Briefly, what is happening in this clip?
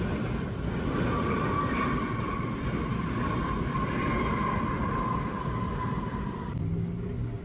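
Boeing 777 twin-engine jet airliner landing.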